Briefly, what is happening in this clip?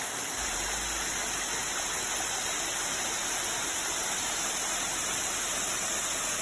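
Rushing whitewater of the Rogue River pouring through a narrow rocky gorge: a steady, loud rush of water.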